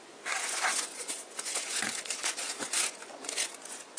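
Wrapping being crinkled and crumpled by hand, with sharp crackles throughout and the loudest snap about two seconds in.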